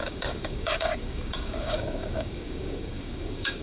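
Light metal clinks and clicks of a mess kit pot being handled, lid, bail handle and spoon knocking: a quick cluster of clinks in the first second and a half, then a single sharper one about three and a half seconds in.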